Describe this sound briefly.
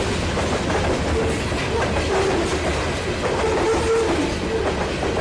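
Covered hopper cars of a long freight train rolling past close by: a steady rumble and clatter of wheels on the rails.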